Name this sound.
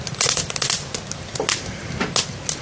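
cutlery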